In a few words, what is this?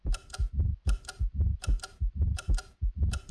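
ticking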